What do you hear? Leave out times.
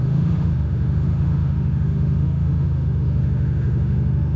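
The air-cooled L-twin of a 2006 Ducati Monster 620 running at low revs in slow traffic.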